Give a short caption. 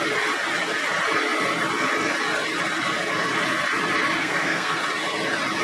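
Handheld gas torch flame hissing steadily as it heats the bench vise's jaw to drive moisture out of the metal.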